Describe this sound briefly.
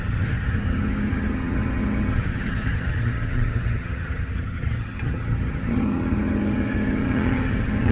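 Can-Am Renegade 1000 ATV's V-twin engine running steadily under way, heard from the rider's seat.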